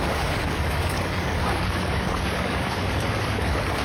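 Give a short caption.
Shallow river water running over stones.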